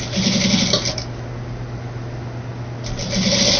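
Industrial sewing machine stitching in two short runs of about a second each, a few seconds apart, over a steady low hum. The machine is sewing a suit-jacket sleeve into the armhole.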